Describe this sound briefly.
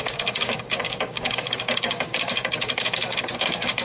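Irregular clicks, clinks and rustling of small hard objects being handled close to the microphone, with a faint steady hum underneath.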